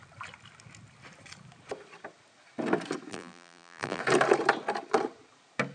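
Freshwater mussel shells clattering and knocking as they are tipped out of a plastic bucket onto a wooden board, in two loud bursts from about halfway through, then a single short knock near the end.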